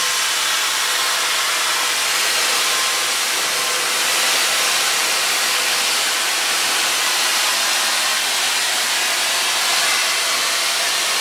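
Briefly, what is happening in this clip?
Pere Marquette 1225, a 2-8-4 Berkshire steam locomotive, hissing loudly as it vents steam.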